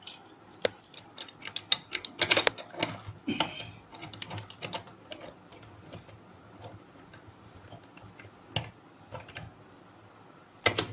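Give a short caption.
Small metal parts clicking and clinking as they are handled and fitted together, in irregular taps with a few short metallic pings.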